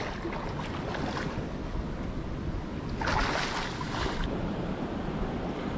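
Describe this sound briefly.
Hooked barramundi splashing at the water's surface while being played in, in two sudden bursts.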